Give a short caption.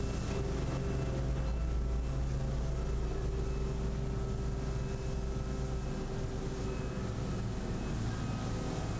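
Fishing boat's engine running steadily under way, a constant low hum with a steady pitch, heard from inside the wheelhouse.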